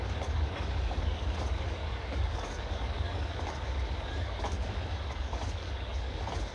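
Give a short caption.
British Rail diesel locomotive with a Sulzer engine at work on a train: a steady heavy rumble with rail noise.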